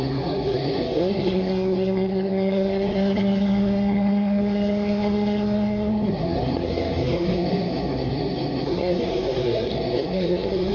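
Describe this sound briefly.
Peugeot 207 race car engine heard from inside the cabin, running hard at speed on the circuit. The pitch climbs slowly.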